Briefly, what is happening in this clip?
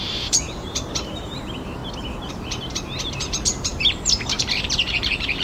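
A chorus of small birds chirping, with many short, high calls overlapping.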